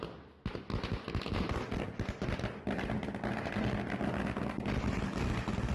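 Firecrackers going off in rapid succession: a few separate bangs, then about half a second in a dense, unbroken crackle of loud bangs.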